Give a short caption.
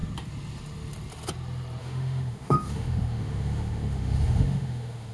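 A Ford Bronco's engine runs with a steady low rumble as the truck creeps over a concrete cinder block.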